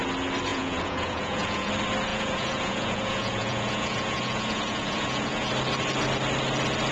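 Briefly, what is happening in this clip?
Heavy diesel engines of a Case Quadtrac tractor and a tracked armoured vehicle running hard under load as they pull against each other.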